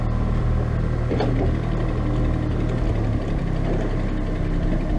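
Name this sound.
outboard motor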